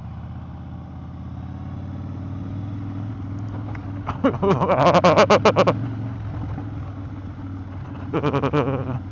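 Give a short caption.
Harley-Davidson V-twin motorcycle engine running at low road speed, with two loud stretches of rapid clattering and rattling.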